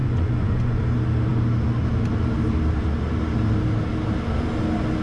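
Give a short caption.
Learjet cabin noise during takeoff: the jet engines drone steadily at takeoff power over a heavy low rumble from the runway roll.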